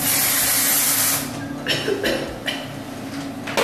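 Aerosol hairspray can spraying: one long hiss of about a second, followed by several short puffs.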